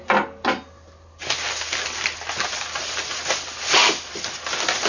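Butcher paper and aluminium foil crinkling and rustling as hands handle the wrapped smoked pork neck. A few sharp clicks in the first second, then continuous crinkling from about one and a half seconds in.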